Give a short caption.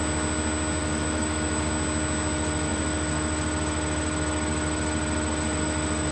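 Steady electrical mains hum and buzz with a thin high whine over faint hiss, unchanging throughout.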